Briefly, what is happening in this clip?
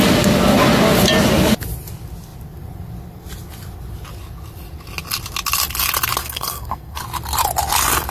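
A person biting and chewing a potato crisp: several separate spells of sharp crunching with quiet chewing between them.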